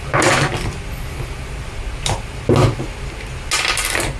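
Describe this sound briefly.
Plastic housing and internal parts of a cordless drill knocking and clattering as they are pulled apart by hand and set down on a wooden bench: a few separate sharp knocks with softer handling noise between.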